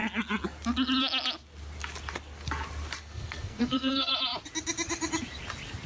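Goats bleating: about five loud, wavering bleats, two close together at first, then a pause of about two seconds before three more.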